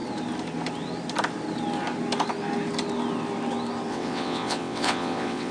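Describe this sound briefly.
Scattered small metallic clicks and ticks of a hex driver turning M3x8 bolts into a 3D-printed plastic belt tensioner on an aluminium extrusion, over a faint background whir.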